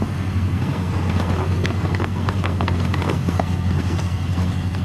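Hoofbeats of a horse cantering on a sand arena, heard as soft irregular thuds, over a steady low hum.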